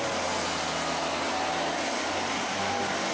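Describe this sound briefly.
Electric sander running steadily as it sands an old solid-wood parquet floor, a loud continuous grinding whir.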